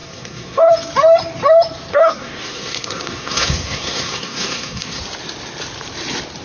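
Beagle barking on a rabbit's track: four quick barks about half a second in, each sliding up and then holding. Rustling and crackling through dry leaves and brush follow.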